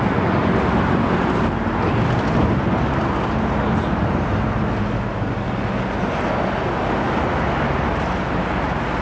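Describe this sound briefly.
City street traffic.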